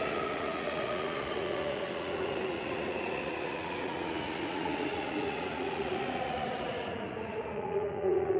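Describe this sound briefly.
Jubilee line 1996-stock Tube train pulling into the platform, its traction motors whining in several tones that fall steadily in pitch as it slows to a stop, over a steady running noise.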